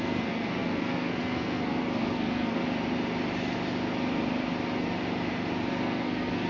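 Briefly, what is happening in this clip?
A running engine hums steadily.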